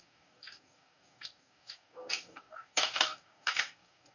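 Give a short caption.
Small steel impact-driver parts being handled and set down on a wooden workbench: scattered light clicks and taps.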